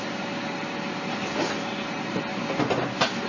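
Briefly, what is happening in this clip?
Steady whooshing run of a kitchen appliance's fan, with a constant hum tone in it, and a few light knocks and clatters of kitchen handling on top.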